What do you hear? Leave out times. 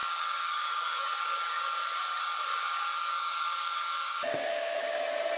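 TIG welding arc: a steady hiss with a high, even whine, the welding of a V-band flange onto an exhaust downpipe.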